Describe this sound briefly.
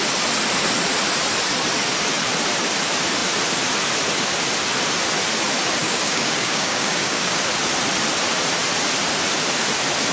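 Compressed air hissing loudly and steadily through a vortex tube, its cold outlet blowing chilled air onto a thermometer probe.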